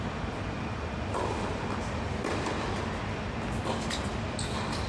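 Tennis ball impacts on a hard court: a soft knock just over a second in and one sharp, loud crack about two and a half seconds in, then a few light taps and short high squeaks near the end, over a steady hum.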